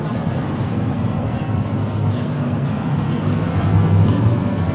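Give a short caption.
Steady low rumble with a hiss of background noise, unchanging throughout.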